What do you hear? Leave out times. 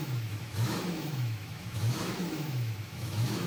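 Ford 351 Clevor V8 race engine on an engine dyno making a full-throttle pull: it rises from idle and holds high rpm.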